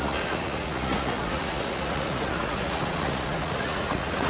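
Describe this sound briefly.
Motorboat engines running steadily, with the rush of water from the boat wakes and wind on the microphone.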